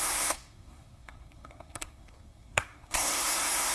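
Cordless drill-driver backing out small screws that hold the optic assembly of an LED spotlight. It runs in two short spells: one stops about half a second in, and the other spins up in pitch and holds steady a little after three seconds in, with light clicks of the bit and handling in the gap between.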